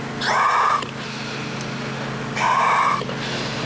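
Two hissing breaths drawn through a scuba regulator's demand valve, about two seconds apart, each lasting just over half a second.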